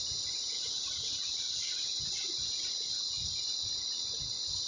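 Steady high-pitched background drone, like insects such as crickets, with faint irregular low knocks and two brief scratchy sounds about two seconds in.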